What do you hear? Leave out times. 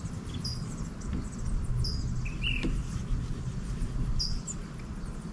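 Small birds chirping.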